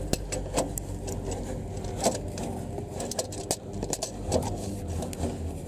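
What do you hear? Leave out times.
Irregular light metallic clinks and knocks from a claw-type oil filter wrench being worked against engine parts, with glove rubbing close to the microphone.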